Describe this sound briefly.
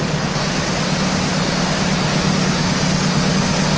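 Diesel-hauled passenger train approaching, its locomotive engine drone building steadily.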